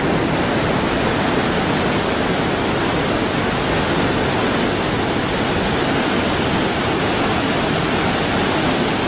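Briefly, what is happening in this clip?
Rushing torrent of the Bhagirathi, the Ganga's headwater, pouring over boulders and a rock ledge in a steady, loud, unbroken rush of water.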